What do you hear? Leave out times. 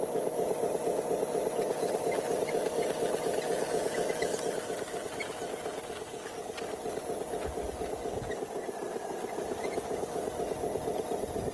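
Remote-control Hino 500 model truck driving over grass and dirt with a loaded trailer, giving a steady, rapidly pulsing engine-like running sound. It drops a little in level as the truck moves away and rises again as it comes back.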